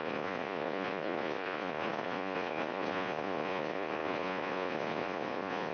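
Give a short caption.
Kobelco SK210 hydraulic excavator running steadily as it tips a bucket of soil into a dump truck's steel bed and swings back to dig.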